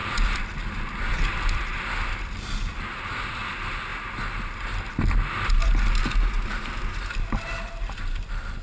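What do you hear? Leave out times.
Mountain bike descending a dirt trail, heard from the rider's helmet: a steady rush of tyres and wind, with a low rumble on the microphone.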